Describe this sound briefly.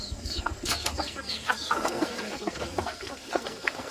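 Chickens clucking, with scattered knocks.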